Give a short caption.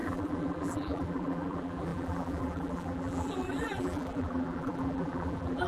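Steady road and tyre noise inside the cabin of a moving car, with a constant low drone.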